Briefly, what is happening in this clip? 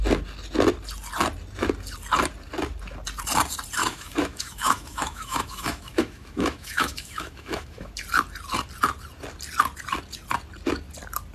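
A person biting and chewing hard clear ice.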